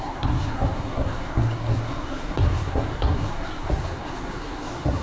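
Marker pen writing on a whiteboard: a run of short, irregular strokes and taps, over a faint steady low hum.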